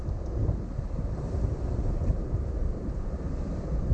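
Low rumbling wind buffeting and road noise from a car driving along a paved road, steady throughout.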